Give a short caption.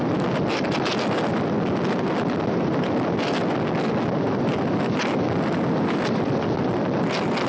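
Heavy wind buffeting the microphone held outside a moving electric multiple unit (EMU) local train, over the steady running noise of the train on the track.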